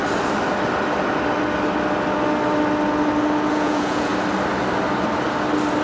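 Heavy-duty face lathe running steadily on a rotor shaft: constant machine noise with a steady humming tone and no change in speed.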